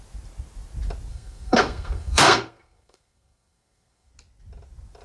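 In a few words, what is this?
pistol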